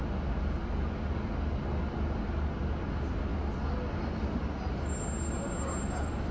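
Scania N230UD double-decker bus's diesel engine running steadily while the bus creeps in queued traffic, a deep low rumble heard from the upper deck with road and traffic noise over it.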